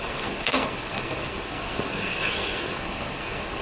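A single sharp click a little under a second in, then a faint hiss of breath pushed out through the mouth as the burn of naga morich chili powder sets in.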